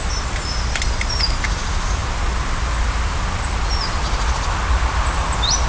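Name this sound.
air rifle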